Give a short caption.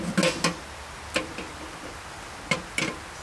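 A few sharp knocks and clinks of camping gear being handled and packed away.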